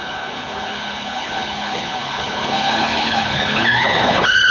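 Small mini truck driving, a steady whine from its engine and drivetrain that climbs in pitch as it picks up speed near the end.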